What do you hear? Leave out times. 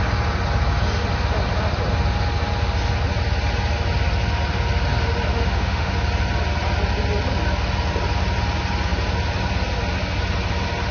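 Flatbed truck's engine idling steadily, with no revving.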